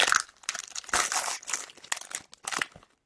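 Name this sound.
card pack wrapper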